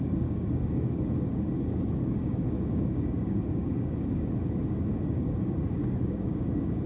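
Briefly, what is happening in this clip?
Steady cabin drone of a Boeing 737-700 in flight, heard inside the cabin: the CFM56-7B jet engines and the rush of air over the fuselage make a deep, even rumble with a faint steady whine above it.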